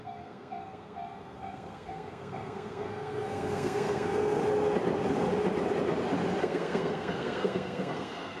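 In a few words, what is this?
crossing bell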